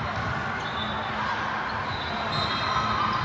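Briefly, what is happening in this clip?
Echoing gymnasium noise during a volleyball rally: a steady murmur of indistinct crowd and player voices.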